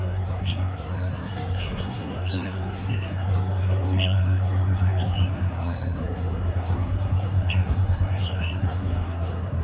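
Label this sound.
bird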